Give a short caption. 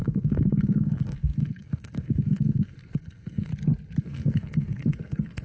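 Muffled underwater water noise heard through a submerged microphone: low, irregular thumping and gurgling of water moving against the mic.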